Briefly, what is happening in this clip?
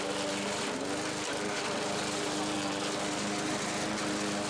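Gasoline push lawn mower's small engine running loudly and steadily while being pushed through watermelon chunks, its pitch dipping briefly a few times as it takes the load.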